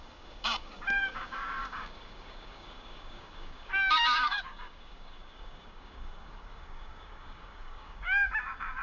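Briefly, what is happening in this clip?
A flock of greylag geese honking in flight: scattered calls, single and in quick runs.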